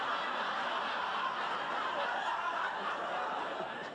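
Sitcom studio audience laughing, tapering off near the end.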